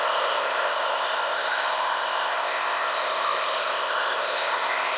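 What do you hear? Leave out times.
Large turbine-powered scale model K-Max helicopter in flight: a GP70 model gas turbine gives a steady high whine over the buzz of its twin rotors, and the pitch slides up and down as the helicopter moves about.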